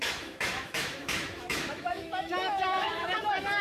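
Five quick, hissing bursts at an even beat in the first two seconds, then several people calling out and talking over one another during an outdoor game.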